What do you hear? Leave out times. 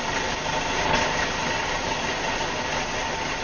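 Compressed-air paint spray gun hissing as paint is sprayed, over a steady machine hum.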